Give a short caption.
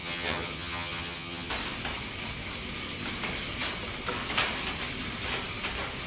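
Scattered light clinks and knocks of a glass and a metal spoon against a ceramic bowl as dry pancake mix is scooped and stirred.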